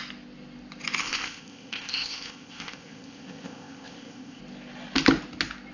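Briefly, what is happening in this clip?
Metal tool scraping and clicking against the planetary reduction-gear housing of a diesel starter motor as it is cleaned out.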